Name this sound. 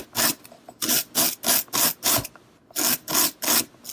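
wire brush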